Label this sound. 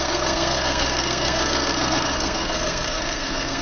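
car engine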